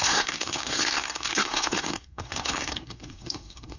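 A Pokémon booster pack's foil wrapper crinkling loudly as it is pulled open by hand for about two seconds. Fainter rustling and light ticks follow as the cards are drawn out and handled.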